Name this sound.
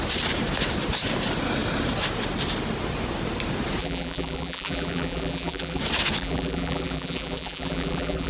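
crochet hook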